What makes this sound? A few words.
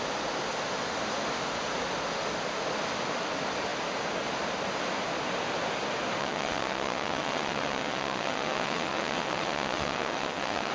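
wind and water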